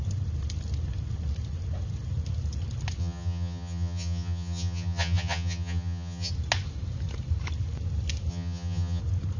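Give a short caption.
Light crackles, rustles and small taps from paper ephemera being handled and laid onto a journal page, scattered irregularly, over a steady low hum.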